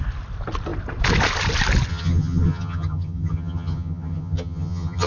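Water and wind noise aboard a small drifting fishing boat, a steady low rumble. About a second in comes a louder rush of noise lasting a second or so, and near the end a few light knocks.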